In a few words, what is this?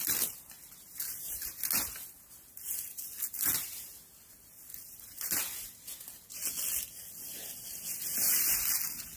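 twigs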